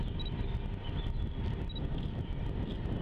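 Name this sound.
ambient noise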